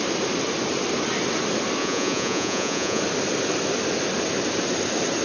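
Waterfall water spilling over rocks into a pool, a steady, even rushing.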